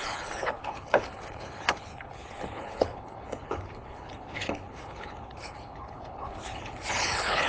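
Handling noise from a carbon fishing pole being worked in the hands while a hooked fish is played: scattered light clicks and taps, then a longer rubbing rustle about seven seconds in as the pole slides.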